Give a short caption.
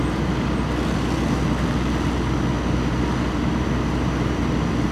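A steady engine hum.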